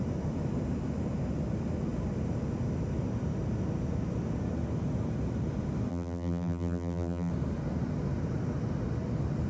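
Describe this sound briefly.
Steady engine and airflow noise inside the cabin of an Embraer ERJ145 climbing out after departure, from its rear-mounted Rolls-Royce AE3007 turbofans. It is a deep, even rush with a faint steady tone above it.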